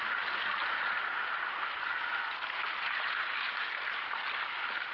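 Mountain bike tyres rolling over a wet, muddy, rutted trail: a steady hiss with small crackles and ticks.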